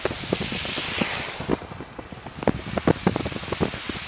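Storm wind buffeting the microphone. A rushing hiss swells and fades over the first two seconds, followed by a run of irregular pops and knocks.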